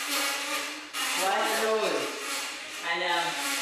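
A person's voice in three short stretches, with pitch that rises and falls, and no words the recogniser could make out.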